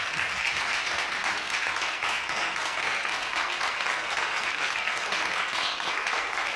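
Studio audience applauding: dense, even clapping from many hands at a steady level.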